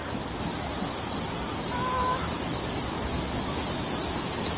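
Muddy mudflow torrent rushing steadily, carrying debris and wrecked vehicles. A brief pitched call sounds about one and a half seconds in.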